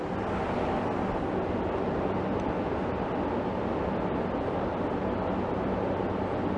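Steady background hiss with a faint low hum, unchanging throughout; no distinct pencil or handling sounds stand out.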